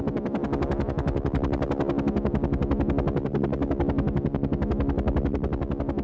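Boeing CH-47 Chinook tandem-rotor helicopter in low flight: a rapid, even thump from its two rotors over a steady hum, getting somewhat quieter near the end.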